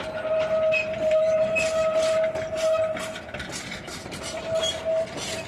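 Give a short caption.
A train of open-sided passenger cars rolling past, its wheels clicking over the rail joints, with a steady high tone that comes and goes.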